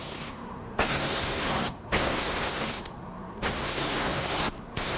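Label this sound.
paint sprayer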